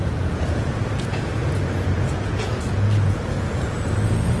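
Outdoor street ambience dominated by a steady low rumble, like road traffic and engines running.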